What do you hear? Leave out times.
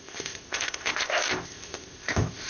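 Glossy slime and soft clay being squeezed from plastic piping bags and pressed by hand into a glass dish: irregular sticky pops and crackles, with thin plastic crinkling.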